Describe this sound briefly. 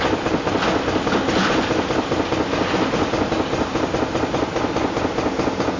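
Hydraulic breaker hammer on a Hitachi Zaxis 490 excavator, pounding concrete in a fast, continuous train of blows over the machine running under load.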